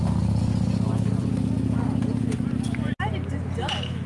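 Steady low drone of an idling engine under indistinct crowd chatter; the drone drops a little in level after about three seconds.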